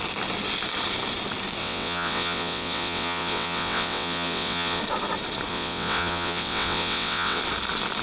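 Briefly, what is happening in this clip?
Broth simmering in a miniature copper hotpot, a steady soft sizzle and bubble. Now and then come light clicks of tiny chopsticks against the pot and bowl as food is lifted out.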